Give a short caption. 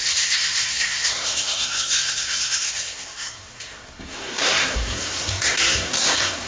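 Teeth being brushed with a toothbrush.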